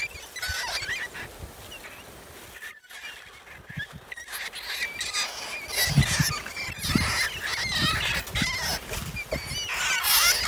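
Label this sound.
rats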